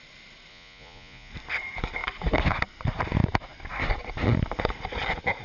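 Steady rush of a small forest waterfall. From about one and a half seconds in, loud irregular sloshing and splashing of water close to the microphone for about four seconds.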